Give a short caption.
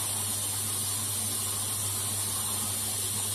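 Front-loading washing machine pumping out its soapy wash water: a steady electric hum from the drain pump under a rushing hiss of water.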